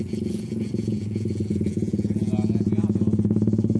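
A small engine running steadily close by, with a fast pulsing note that gets a little louder about two seconds in.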